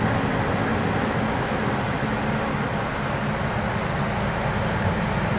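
Steady, unchanging hiss of an electric fan running.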